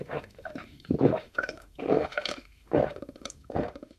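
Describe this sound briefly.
Close-miked mouth sounds: a mouthful being chewed.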